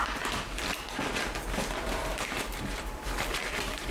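Tarot cards being gathered up and shuffled by hand: a continuous run of quick, papery card slaps and rustles.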